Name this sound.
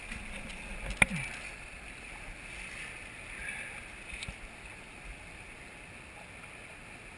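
river water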